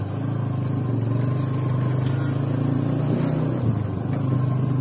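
Engine of a moving road vehicle running steadily, with road and wind noise. Its pitch dips just before four seconds in, then picks up again.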